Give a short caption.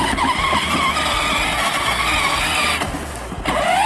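Simulated engine-rev sound from the sound box of a 12V Kawasaki ride-on toy quad.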